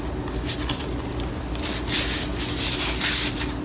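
A hand rubbing a Veet wax strip down onto the skin of an armpit: soft swishing strokes, several in a row starting about halfway through, over a faint steady hum.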